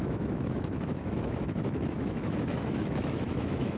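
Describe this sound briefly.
Steady rushing road and wind noise of a car driving at speed, with wind buffeting the microphone in a rapid flutter.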